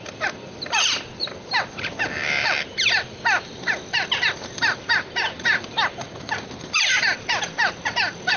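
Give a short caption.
Mynas and crows calling over one another: harsh squawks, chatter and caws, thickest in three busy spells.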